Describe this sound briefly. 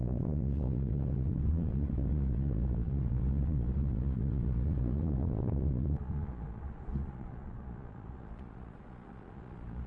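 Wind buffeting the camera microphone in gusts.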